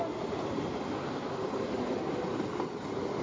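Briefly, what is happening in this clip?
EMU local train sounding its horn as it approaches.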